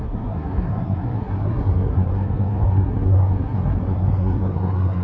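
Steady road traffic noise with a constant low hum.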